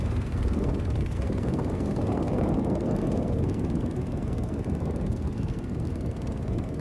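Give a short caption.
Boat engine running steadily while underway, with wind noise on the microphone.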